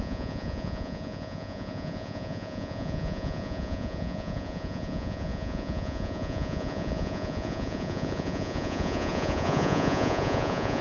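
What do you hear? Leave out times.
Helicopter running steadily, engine and rotor.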